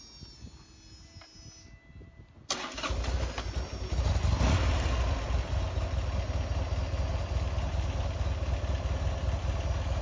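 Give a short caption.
Buell XB9S Lightning's air-cooled V-twin started: after a few clicks.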